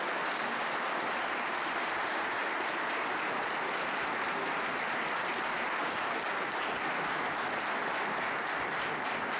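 A large crowd applauding loudly and steadily.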